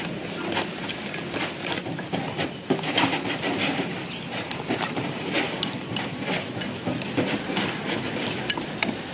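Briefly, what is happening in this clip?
Wire balloon whisk beating a thick flour-and-egg cake batter in a ceramic bowl: the metal tines click and scrape against the bowl many times in an irregular, rapid rhythm.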